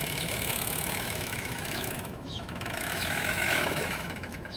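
Mini bike's small engine running at idle, with mechanical clatter.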